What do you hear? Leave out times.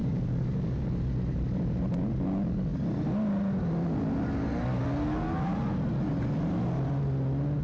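2017 Triumph Daytona 675R's 675 cc inline-three engine, loud and close on the bike.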